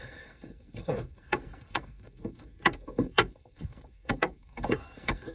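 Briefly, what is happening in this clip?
Irregular small plastic clicks and knocks from fingers working at the wiring plug on a VW Passat B8 tailgate lock actuator, trying to unclip it. The plug is held by a latch on each side and won't pull free.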